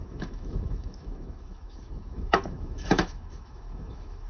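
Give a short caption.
A shave hook scraping the lead seam clean on a flue pipe before welding, with a few sharp knocks as the pipe is handled. Under it runs a low rumble that swells and fades.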